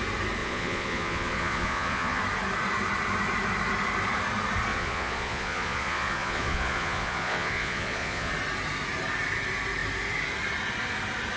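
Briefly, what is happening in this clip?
A steady rushing hiss with no distinct tone or rhythm.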